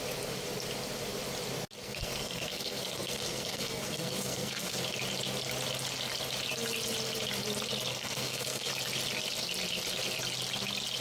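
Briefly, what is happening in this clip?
Marinated chicken pieces frying in hot oil in a steel pan: a steady crackling sizzle.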